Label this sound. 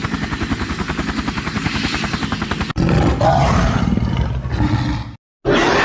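monster roar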